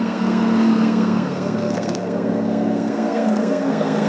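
Chopped tomatoes and onions sizzling in hot oil in a pressure cooker as a steel ladle stirs them, with a few light clicks of the ladle against the pot about two seconds in. A steady low hum runs underneath.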